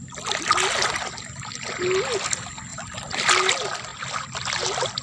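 Footsteps wading through shallow marsh water, a splash with each stride about every one and a half seconds. Each step comes with a short low-pitched sound.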